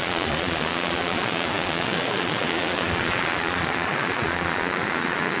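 Steady rush of a waterfall plunging into a rocky pool.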